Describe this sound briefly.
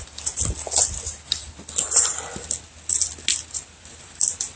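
Footsteps on dry fallen leaves and twigs: a scatter of sharp crackles and clicks.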